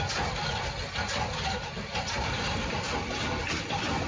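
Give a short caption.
Belt-driven flywheel power press running.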